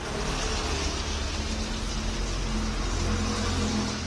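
Steady rain falling, an even hiss of drops, with a low steady hum underneath.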